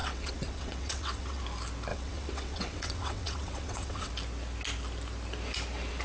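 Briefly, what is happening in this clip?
A person chewing food close to the microphone: irregular sharp wet mouth clicks and smacks, a few louder stretches of chewing between them.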